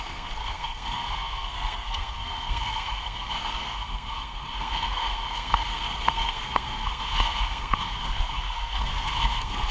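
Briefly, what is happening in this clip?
Wind buffeting an action camera and water rushing past a windsurf board as it planes through choppy sea, a loud steady rushing noise.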